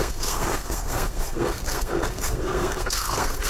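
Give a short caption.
Close-miked chewing and crunching of a crumbly dessert, with dense irregular crackles.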